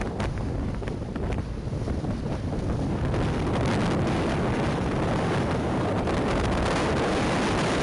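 Strong wind buffeting the microphone aboard a small sailing yacht: a loud, dense rushing that grows louder and steadier about three and a half seconds in.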